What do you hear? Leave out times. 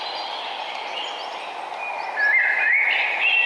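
Wild songbirds singing.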